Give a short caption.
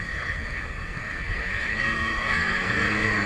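Ski-Doo Summit 800 E-TEC two-stroke snowmobile engines revving up and down repeatedly as the sleds work through deep powder.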